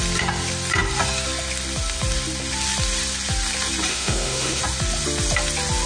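Chopped onions and green chillies sizzling in hot oil in a stainless steel frying pan as they are stirred and sautéed with a metal spoon. The spoon clicks against the pan a few times, most sharply about half a second and half a second in.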